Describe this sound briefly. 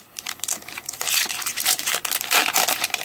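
Foil wrapper of a Magic.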